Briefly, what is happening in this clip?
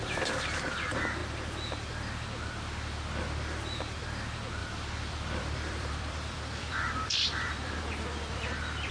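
Small birds chirping in the background, with short high calls scattered throughout over a low steady hum.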